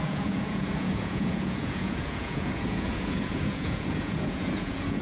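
Comeng electric suburban train pulling away from the platform: a steady rumble of motors and wheels on the rails, with a low hum running through it.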